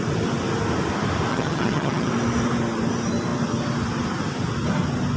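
Steady vehicle engine noise, a low even rumble with a faint steady hum and no sudden events.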